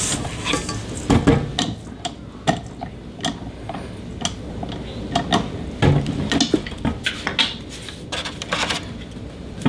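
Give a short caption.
Silicone spatula scraping around a stainless steel mixer bowl and through thick brownie batter, with occasional sharp knocks against the bowl and whisk.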